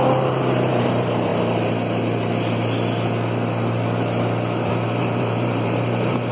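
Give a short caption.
Ski boat engine running steadily at towing speed, with water rushing in the wake.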